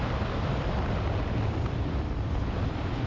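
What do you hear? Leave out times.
Piper Pacer's engine and propeller at low power with heavy wind noise through the final approach, touchdown and rollout on a grass strip.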